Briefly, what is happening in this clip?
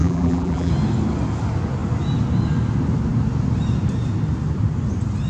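Outdoor background of a steady low rumble, with small birds chirping in short high notes scattered through it.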